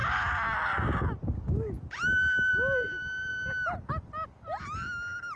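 Young girls screaming on a Slingshot reverse-bungee ride: a rough, breathy shriek at the start, then a long high-pitched scream held steady for nearly two seconds, and a second scream near the end that rises and then holds.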